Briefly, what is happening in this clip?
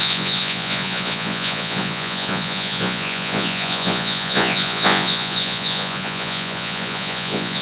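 Outdoor ambience of small birds chirping.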